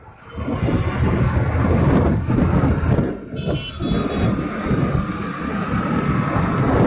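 Loud wind rumble on the microphone mixed with road and traffic noise from a moving vehicle on a busy city road, with a brief high-pitched sound near the middle.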